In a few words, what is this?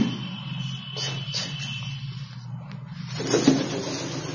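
pigeon wings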